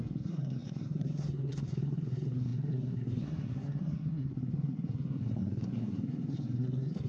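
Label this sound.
motorcycle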